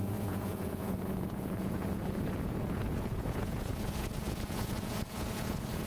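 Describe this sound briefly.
Quadcopter drone's electric motors and propellers buzzing steadily, mixed with wind noise on the drone camera's own microphone.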